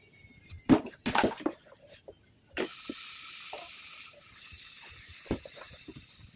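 Sliced onions tipped into hot oil in an aluminium pot: a few knocks and clatters, then a steady sizzle that starts about two and a half seconds in and keeps going.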